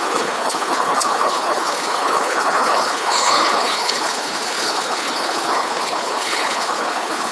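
Steady outdoor background hiss with no distinct event, swelling slightly about three seconds in.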